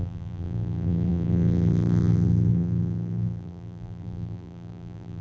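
A motor vehicle's engine passing close by, swelling to its loudest about two seconds in and fading away by three and a half seconds, over a low steady road background.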